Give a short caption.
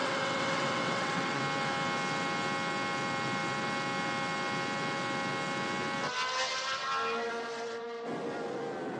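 Racing car engine held flat out at steady high revs, one unchanging note, as heard onboard along a fast straight.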